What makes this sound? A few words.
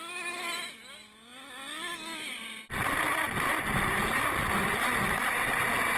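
RC nitro engine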